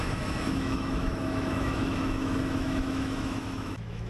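Jet airliner turbine noise on the airport apron: a loud steady roar with a high whine running through it. It cuts off suddenly near the end and gives way to a lower, steady engine hum.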